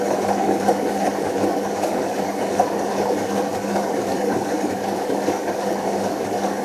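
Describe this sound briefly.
Washing machine drain pump pumping out the rinse water.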